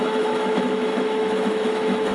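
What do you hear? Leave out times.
Wug2-83A coffee grinder running, a steady motor hum with one strong mid-pitched tone that holds unchanged throughout.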